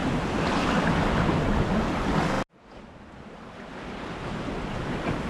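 Wind on the microphone and water rushing and splashing past the hull of a small sailboat under way in choppy water. About halfway through, the sound cuts out abruptly and then fades back in.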